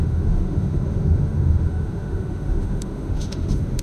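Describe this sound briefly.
Steady low rumble of a car's engine and tyres, heard from inside the cabin while driving slowly along a street.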